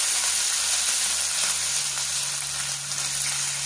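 Crushed garlic, ginger and green chillies sizzling steadily in hot oil in a kadhai.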